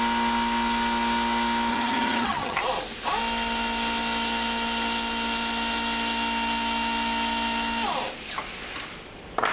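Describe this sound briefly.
Electric motor of a shop press humming steadily in four long runs, two pairs of runs with short gaps, each run winding down with a falling pitch as it is switched off, while new bushings are pressed into MGB rocker arms. A few sharp metal knocks come between the runs.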